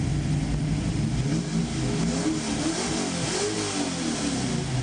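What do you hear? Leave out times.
Ford Racing 351 SVO small-block V8 idling steadily, heard from the driver's seat.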